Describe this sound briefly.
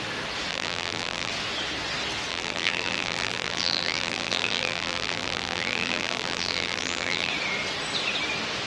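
Small birds chirping and calling again and again over a steady outdoor background hiss.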